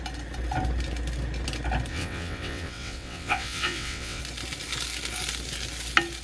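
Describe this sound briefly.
Large sausages sizzling as they fry in a nonstick frying pan.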